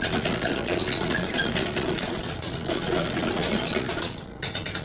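A utensil beating rapidly against the inside of a container, whisking cornstarch and powdered milk into a little milk until it dissolves. A fast run of clicks that thins out about four seconds in.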